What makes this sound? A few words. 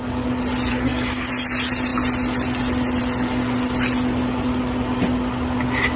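frying food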